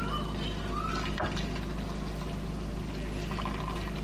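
Water poured in a thin stream from a glass electric kettle into a ceramic bowl, faint and steady, with one sharp click about one and a half seconds in.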